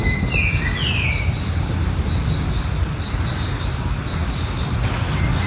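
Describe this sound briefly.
Evening outdoor ambience: a steady high-pitched insect drone, with birds calling in short series of quick notes several times over a low background rumble.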